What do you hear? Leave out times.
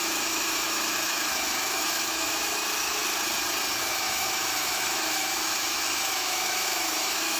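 Homemade core drill built from an angle grinder, running steadily as its core bit cuts into a concrete slab with water fed to the bit. It makes a continuous motor whine whose pitch wavers slightly under load.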